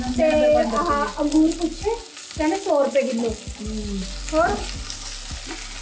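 Okra and onions frying in an aluminium pan while a metal spatula stirs and scrapes them: a sizzle with squeaky scraping glides and light knocks against the pan. The sound cuts off suddenly just before the end.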